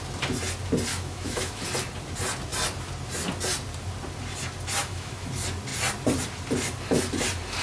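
Dry-erase marker squeaking and scratching on a whiteboard as a figure is drawn, in a series of short, irregular strokes.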